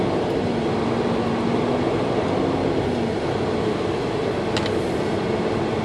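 Semi-truck cab noise: the diesel engine running steadily at low speed as the truck rolls slowly, with a low hum.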